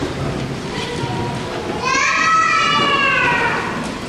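Low murmur of voices in a hall, then about halfway a loud, high-pitched vocal cry that falls slightly in pitch and lasts nearly two seconds.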